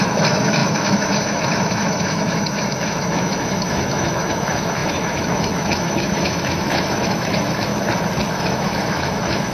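Many legislators applauding in the assembly hall: a dense, steady patter of many small claps that keeps an even level throughout.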